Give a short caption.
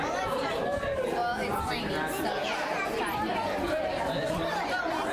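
A group of people talking over one another: steady, overlapping chatter with no single voice standing out.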